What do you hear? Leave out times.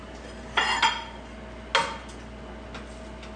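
Kitchen handling sounds: dishes and utensils clinking and knocking.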